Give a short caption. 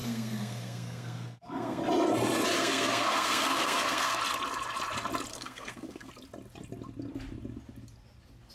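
Rushing water.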